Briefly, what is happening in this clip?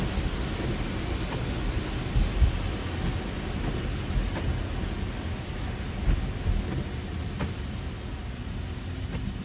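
Cabin noise of a Tesla Model Y driving in the rain: a steady low rumble of tyres on wet road.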